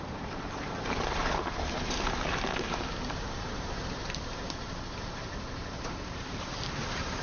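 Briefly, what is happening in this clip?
A car tyre rolling slowly over a head of broccoli and a cauliflower on asphalt, crushing them.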